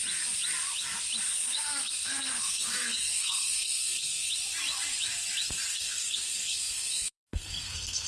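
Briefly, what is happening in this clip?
Countryside ambience.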